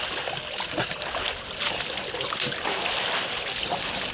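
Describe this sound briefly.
African elephants splashing and wallowing in a shallow waterhole: continuous sloshing water broken by frequent sharp splashes.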